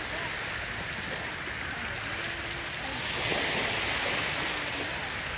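Surf washing onto a beach, a steady rush of water that swells with one wave about three seconds in.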